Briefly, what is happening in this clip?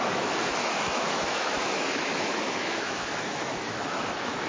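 Small waves lapping and washing up on a sandy beach: a steady rush of surf that swells and eases slightly.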